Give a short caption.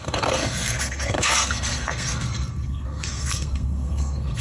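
Pages of a large hardcover book being handled and turned by hand.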